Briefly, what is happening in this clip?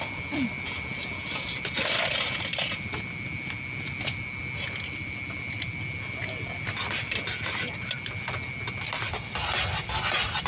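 Wind buffeting the microphone as a steady low rumble.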